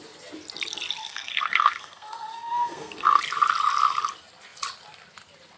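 Appy apple juice poured from a bottle into a glass tumbler, splashing and trickling in two spells, the second one near the middle louder.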